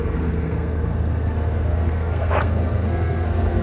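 Steady low rumble of a moving vehicle heard from inside the cabin, with one brief higher sound about two and a half seconds in.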